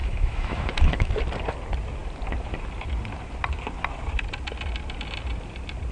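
Scattered small clicks, taps and rustles of fishing tackle and a fish being handled, with a louder knock about a second in, over a steady low rumble.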